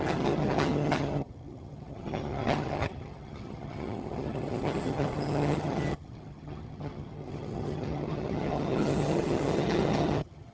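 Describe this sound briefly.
Suburban electric train heard from inside a carriage while running: a steady rumble of wheels on track.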